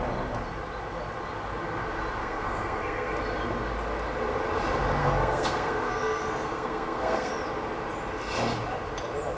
park window - inner window creaks, sand
Maribor, Slovenia, 1 June 2014